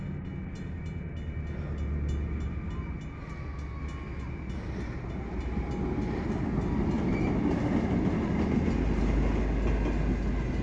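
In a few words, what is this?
train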